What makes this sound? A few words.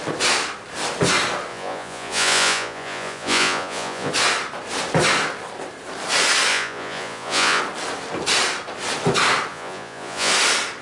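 breathing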